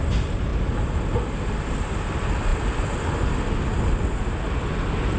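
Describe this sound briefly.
A heavy dump truck's diesel engine running with a steady low rumble.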